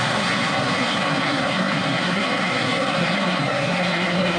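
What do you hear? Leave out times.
John Deere 8370RT track tractor's 9-litre PowerTech six-cylinder diesel working under load as it pulls a 24-row corn planter. A loud, steady drone with several steady whining tones over it.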